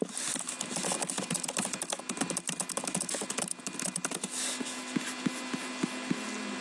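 Typing on a laptop keyboard: a quick, irregular run of key clicks that stops about four seconds in, followed by a few separate clicks, over a steady electrical hum.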